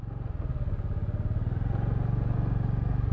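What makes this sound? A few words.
scooter engine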